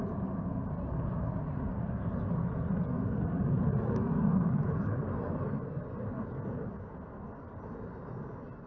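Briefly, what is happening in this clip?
Fixed-wing aircraft flying past overhead.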